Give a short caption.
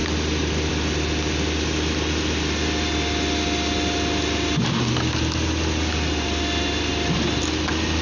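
A John Deere 2210 sub-compact tractor's three-cylinder diesel engine running steadily under load while its front loader pushes against a dead apple tree.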